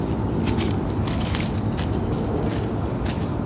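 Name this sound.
insect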